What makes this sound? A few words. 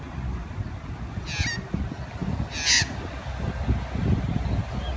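magpie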